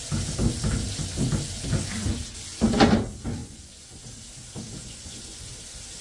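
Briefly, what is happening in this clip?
Glass refrigerator shelves and plastic crisper drawers being washed by hand in soapy hot water: sloshing, splashing and scrubbing, with irregular knocks of glass and plastic.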